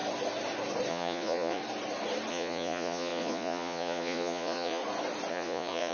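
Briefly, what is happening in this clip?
Birds chirping.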